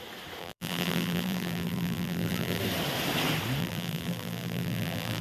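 Wind and surf, then after an abrupt cut a motorboat engine running loudly, its pitch dropping and wavering as the throttle changes.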